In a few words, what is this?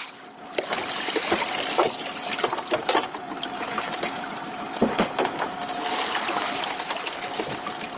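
outboard motor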